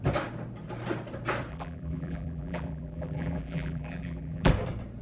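Handling and rummaging noises: a string of knocks, clicks and rustles as things are picked up and moved about, with the sharpest knock about three-quarters of the way through.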